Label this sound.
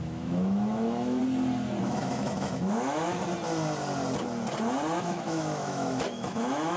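car engine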